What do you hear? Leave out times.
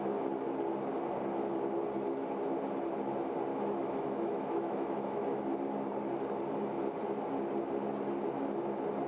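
Saab 340B's twin turboprop engines and propellers running steadily while the aircraft taxis on the ground, heard inside the passenger cabin as a constant drone with a few held tones in it.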